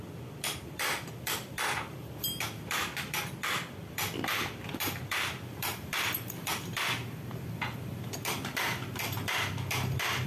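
A hammer tapping repeatedly on metal engine parts of a motorcycle: an irregular run of sharp, ringing strikes, two to three a second, with a short pause about two-thirds of the way through.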